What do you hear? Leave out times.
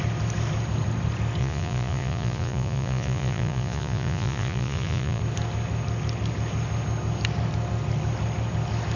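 Steady low diesel engine hum of a vessel out on the water, with a fast, even throb.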